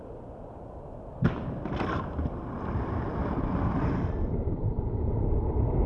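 Aggressive inline skates landing hard on pavement, a single sharp slap just under one and a half seconds in, then the skates' hard wheels rolling on rough asphalt with a steady rolling noise.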